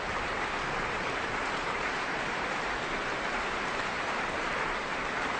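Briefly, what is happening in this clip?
Audience applauding steadily throughout.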